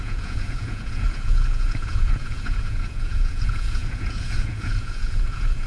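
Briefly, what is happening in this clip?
Wind buffeting a moving action camera's microphone: a low, gusting rumble that rises and falls unevenly over a steady hiss.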